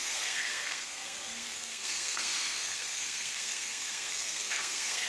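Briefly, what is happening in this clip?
Kefta (spiced minced-meat patties) sizzling on a hot flat griddle, a steady frying hiss that swells and eases.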